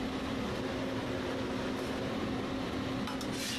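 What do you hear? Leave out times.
A steady ventilation fan drone in a restaurant kitchen, with a few scrapes and taps of a ladle and metal spatula on a flat-top griddle as dosa batter is spread and chili paste is worked over it.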